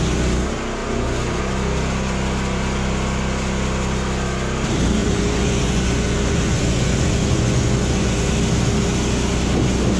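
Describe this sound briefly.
Gas-engine pressure washer running steadily, with the hiss of its high-pressure wand spraying water onto the truck's cab and wheel.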